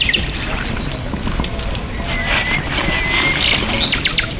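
Small birds chirping: short, quick calls in clusters, one at the start and another about three and a half seconds in, over a steady background hiss.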